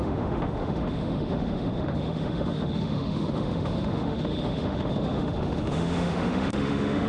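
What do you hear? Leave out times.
Paramotor engine and propeller running in flight, with wind rush over the microphone.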